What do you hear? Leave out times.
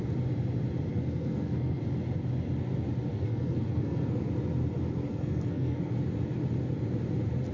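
Steady cabin noise of an Airbus A320-family jet airliner in cruise, heard from a window seat: the drone of the turbofan engines and rushing air, with a low steady hum.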